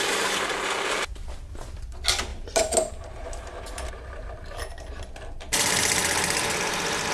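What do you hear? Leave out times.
Metal lathe running and turning a brass workpiece, the tool cutting with a steady grinding hiss.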